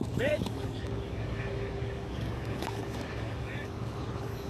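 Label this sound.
cricket bat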